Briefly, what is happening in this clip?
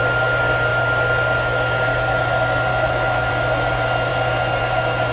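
Handheld craft heat tool blowing steadily, with a thin high whine over its fan, as it heats wet puff paint until the paint dries and puffs up.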